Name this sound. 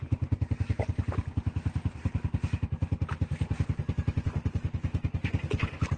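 motorcycle engine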